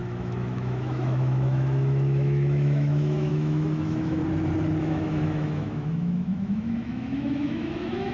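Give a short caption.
Supercar engines, Ferraris and a Lamborghini Aventador among them, running at low speed as the cars roll past one after another.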